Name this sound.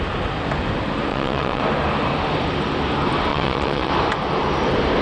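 jet airliner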